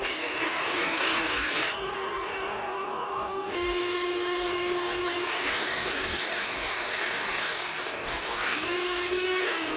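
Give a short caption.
Huina 1594 RC excavator's small electric motors and gearboxes whirring as the arm and bucket move while digging, over a steady whine.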